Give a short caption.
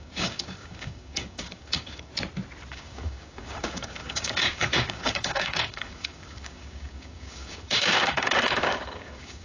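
Scattered light metal clicks and taps as a dismantled motorcycle engine crankcase is handled.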